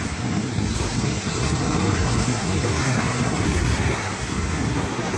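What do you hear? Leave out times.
Sea surf breaking and washing ashore, with strong wind rumbling on the microphone.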